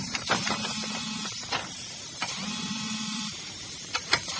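Pneumatic impact wrench fitted to a wheel lug nut, run briefly at low speed in two short spells of about a second each, with a few sharp clicks from the socket.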